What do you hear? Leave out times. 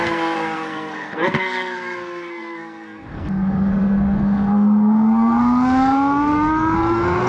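Porsche 718 GT4 RS 4.0-litre flat-six with Dundon street headers and V11 muffler, accelerating hard in two flybys. Its pitch rises and drops at each upshift as the car approaches and passes.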